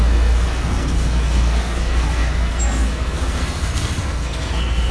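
Steady low rumble of wind buffeting a phone's microphone held out of an open window, over faint outdoor background noise.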